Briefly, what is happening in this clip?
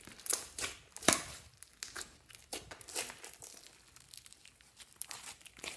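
Clear slime mixed with floam beads and glitter being squeezed and stretched by hand, giving irregular crackling and popping.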